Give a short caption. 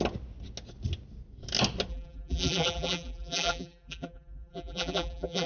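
A hand tool working the bolts that hold a throttle cable to the firewall: irregular sharp metallic clicks and knocks.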